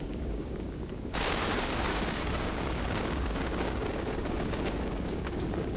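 Thunderstorm: rain falling over a steady deep rumble, and about a second in a sudden thunderclap that fades away over the next few seconds.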